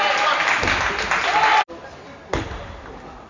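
Voices shouting and calling in a large gym hall, cut off abruptly about halfway through; then quieter hall sound with a single sharp tap of a table tennis ball.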